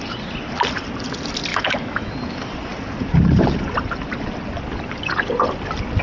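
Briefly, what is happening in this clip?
Canoe paddle strokes in calm water: small splashes and drips from the paddle.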